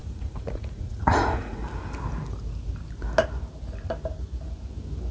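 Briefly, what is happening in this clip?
Close-miked eating.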